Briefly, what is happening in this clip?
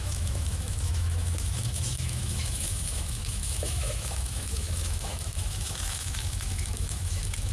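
Mutton chops sizzling in oil on a flat pan over a wood fire, a steady frying hiss, with light scrapes and clicks of a wooden spatula and a knife turning the meat.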